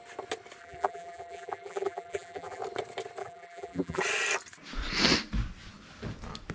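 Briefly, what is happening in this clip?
Hands pushing raw sausages and cubed potatoes around on a parchment-lined baking tray: a busy run of small clicks, taps and paper rustles, with a faint steady tone under them.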